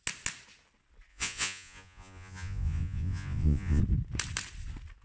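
.22 LR rifle shots fired in quick pairs, sharp cracks about a second into the stage and again in a faster string near the end, with a low rumble underneath in the middle.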